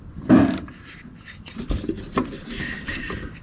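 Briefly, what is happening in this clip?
Fingers rubbing and handling thin ignition wires at a distributor, with faint rustling and two short knocks.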